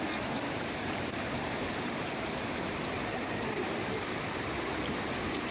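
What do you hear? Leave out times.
Shallow river flowing steadily over a rocky bed: an even rushing and rippling of water.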